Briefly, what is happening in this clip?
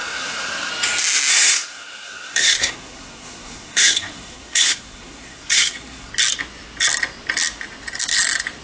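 A mechanical tool worked in short rasping strokes.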